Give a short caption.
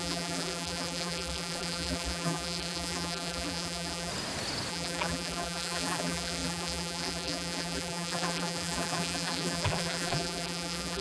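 Insects chirring steadily, a faint high continuous trill over quiet outdoor air.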